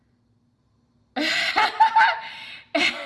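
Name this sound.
laughter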